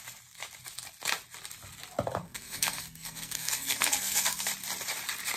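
Plastic bubble wrap crinkling and crackling irregularly as it is cut open with scissors and pulled off a small bottle.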